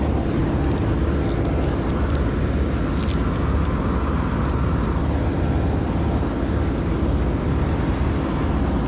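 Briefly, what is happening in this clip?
Steady low rumble of a running engine or traffic, with a few light clicks over it.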